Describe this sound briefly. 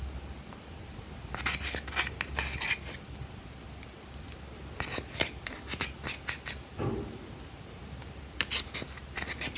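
Pink plastic spatula scraping pressed gold eyeshadow out of a palette's pans: quiet runs of scratchy clicks with pauses between them.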